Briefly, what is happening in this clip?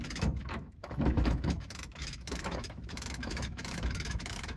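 Rapid, continuous mechanical clicking and rattling, like a ratcheting mechanism being worked.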